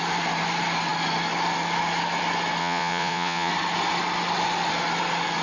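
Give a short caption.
Electric food chopper running steadily at full speed, its blade mincing raw meat into keema; a loud, even motor hum and whine.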